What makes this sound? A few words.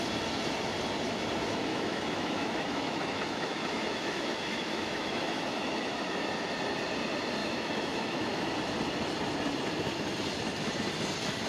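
freight train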